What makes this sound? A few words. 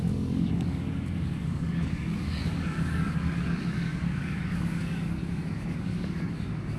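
road traffic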